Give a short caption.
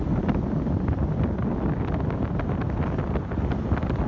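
Wind buffeting the microphone.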